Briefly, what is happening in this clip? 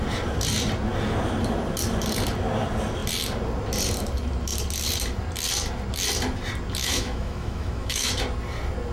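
Hand tap cutting 8 mm threads into the soft magnesium of an air-cooled VW engine case.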